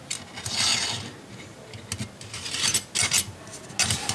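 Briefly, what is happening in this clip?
Handling of a folding sheet-metal camp stove and a braided metal gas hose: scattered light clinks, taps and rubbing scrapes as the panels are fitted and the hose is fed through.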